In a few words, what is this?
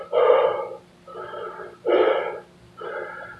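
breathing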